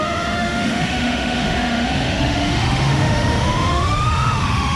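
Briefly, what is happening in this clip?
FPV racing quadcopter's brushless motors and propellers whining at a steady cruising pitch.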